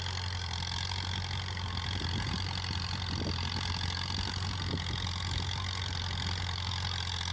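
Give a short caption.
Fiat 451C crawler tractor's diesel engine running steadily while working on a steep slope, a deep even drone.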